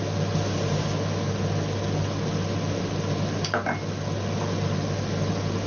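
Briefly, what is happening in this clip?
Minced meat and rice sizzling steadily in a nonstick frying pan over a gas flame.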